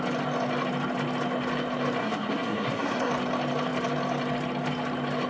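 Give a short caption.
HP 7585B pen plotter drawing rows of dots. Its pen and drive motors run with a steady hum under a fast, even mechanical chatter.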